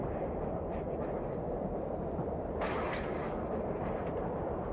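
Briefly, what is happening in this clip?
Subway train running, heard from inside the passenger car: a steady low rumble of wheels on track.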